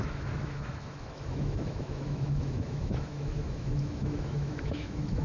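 Wind buffeting the camera microphone: a loud, low rumble, with a steady low hum underneath and a few faint clicks.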